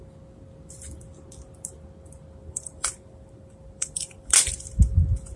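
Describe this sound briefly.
Wrapping being torn and crinkled off a new roll of duct tape.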